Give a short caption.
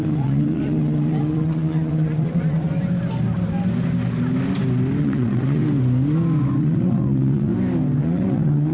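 Engines of several 1800-class autocross cars racing on a dirt track, revving up and dropping back over and over as they accelerate and lift through the corners.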